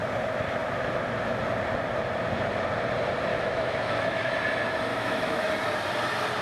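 Electric freight train of container wagons rolling across a steel-girder railway viaduct: a steady rumble of wheels on the rails, with a steady humming tone through it.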